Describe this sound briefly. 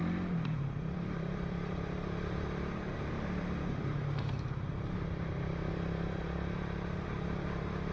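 Motorcycle engine running under way as the bike is ridden, heard from on the bike. Its pitch climbs as it speeds up and drops when the throttle is eased, several times over.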